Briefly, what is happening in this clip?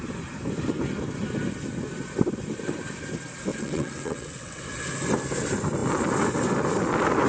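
ATR turboprop airliner's engines and propellers running up to takeoff power on the takeoff roll.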